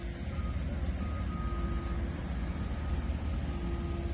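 Steady, loud low rumble of a large vehicle running, with faint high tones that come and go.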